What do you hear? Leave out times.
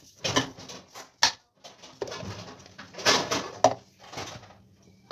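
Irregular plastic clatter and knocks of a food processor bowl and lid being handled and fitted.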